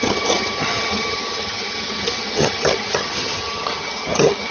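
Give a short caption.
Knife slitting the packing tape on a cardboard shipping box and the cardboard flaps being pulled open: a few sharp scrapes and crackles.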